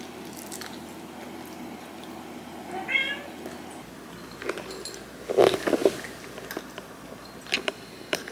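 Domestic cat meowing, loudest about five and a half seconds in, followed by a few light clicks.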